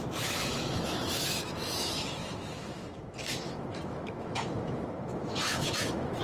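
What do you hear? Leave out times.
Hand squeegee rubbing over a vinyl decal's backing on a car hood, pressing the decal down in a series of uneven scraping strokes, some short and some drawn out.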